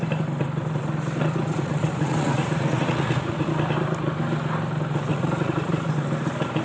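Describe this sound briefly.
Yamaha 125Z motorcycle's two-stroke single-cylinder engine running at a steady pitch while riding.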